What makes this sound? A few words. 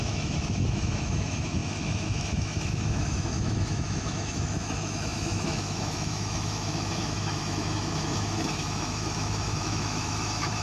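motor grader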